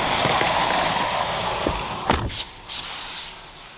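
Rear door of a 2022 Lexus ES 350 being shut from inside with one loud thud a little over two seconds in, after a few light knocks as someone settles onto the back seat. Once the door is closed, the outside background noise falls away to a quiet cabin.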